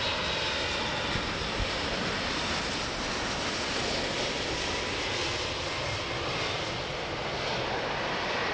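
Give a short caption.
Boeing 747 freighter's four jet engines, loud and steady as it passes low overhead with its landing gear down on approach to land, a high whine mixed into the roar.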